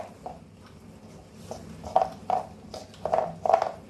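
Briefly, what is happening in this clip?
A cat licking out an empty paper ice-cream tub on a tiled floor: a string of short, irregular tapping and scraping sounds as its tongue and face work inside the tub and nudge it across the floor.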